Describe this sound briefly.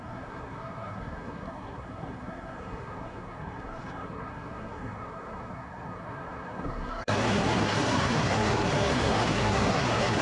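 Engines of a line of tow trucks idling and running, a steady heavy engine noise whose level changes abruptly several times.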